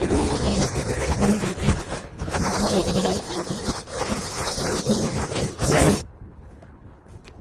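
A small engine running with a wavering pitch, which cuts off abruptly about six seconds in, leaving only faint background sound.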